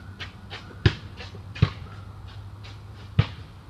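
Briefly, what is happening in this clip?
Basketball bouncing on a hard court: about six sharp bounces at uneven intervals, with fainter knocks in between.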